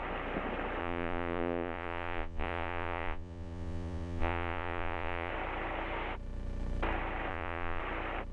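Two-stroke ultralight aircraft engine picked up through the COM radio and headset microphone, heard as a loud, hissy, radio-filtered noise with static. A few times the hiss thins for about a second and the engine's steady tone comes through more plainly.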